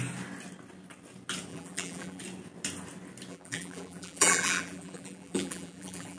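Metal forks clinking and scraping on plates while noodles and chicken are eaten, a scattering of short taps with the loudest about four seconds in.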